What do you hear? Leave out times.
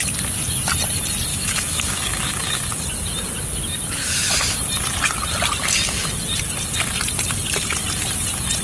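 Hands digging and squelching through wet, sticky paddy mud, with scattered small wet clicks, over a steady high-pitched drone and a low rumble.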